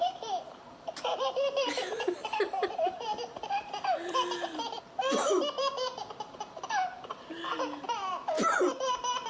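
A woman laughing hard in high-pitched, broken runs of laughter, with two louder, sharper bursts about halfway through and near the end.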